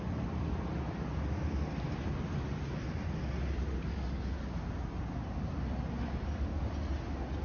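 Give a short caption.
City road traffic.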